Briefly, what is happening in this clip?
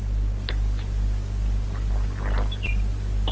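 Steady low electrical hum on an open microphone line, with a few faint short clicks.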